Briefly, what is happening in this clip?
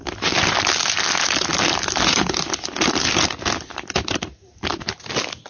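Plastic packaging crinkling and being torn open, and ribbed plastic pop tubes being stretched and bent. The result is a string of sharp clicks and pops between stretches of rustling.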